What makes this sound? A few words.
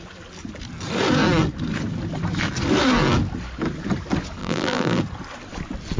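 rowing boat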